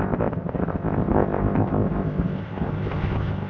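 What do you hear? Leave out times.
Wind buffeting the microphone: a loud, continuous low rumble that rises and falls in gusts.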